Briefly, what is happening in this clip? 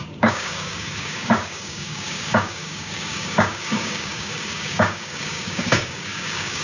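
Chef's knife cutting fruit on a plastic cutting board.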